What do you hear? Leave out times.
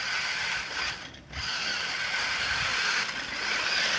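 Toy remote-control monster truck's electric motor and gearbox whirring as it drives.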